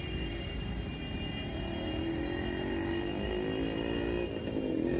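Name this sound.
vehicle engine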